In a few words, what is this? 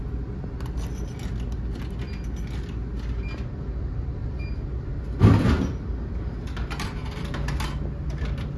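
vending machine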